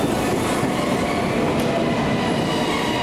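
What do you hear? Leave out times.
JR West 283 series tilting electric express train running into the station and slowing to a stop, with a steady rumble of wheels on rail.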